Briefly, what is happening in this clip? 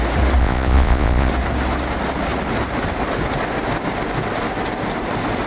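Many power looms running at once in a weaving shed: a dense, steady mechanical clatter.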